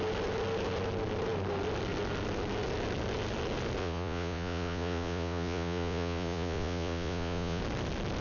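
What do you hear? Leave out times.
Kawasaki ZX-10R inline-four superbike engine recorded onboard.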